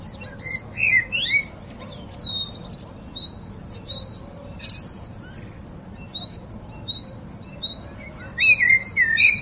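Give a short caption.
Dawn chorus of several songbirds.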